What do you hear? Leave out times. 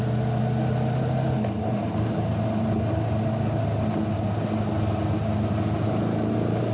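Motorcycle engine running under way, a steady drone whose pitch steps up and down a few times as the throttle changes.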